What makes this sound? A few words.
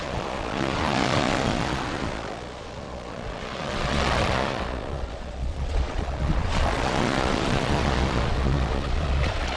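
ocean waves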